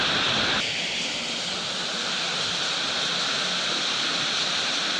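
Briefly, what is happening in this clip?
Steady rushing hiss of water falling and spraying down a cave shaft.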